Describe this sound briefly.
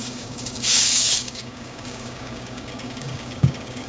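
Steady low hum.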